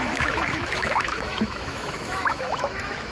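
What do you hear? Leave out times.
Sea water splashing and sloshing close to the microphone, in irregular short splashes.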